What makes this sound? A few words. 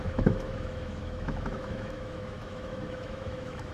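trolling motor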